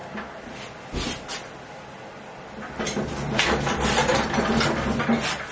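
Small castor wheels of a bandsaw wheel dolly kit rolling across the floor under the heavy saw, with a few knocks of the frame and handle early, then a rumbling rattle for about three seconds as the saw is pushed along.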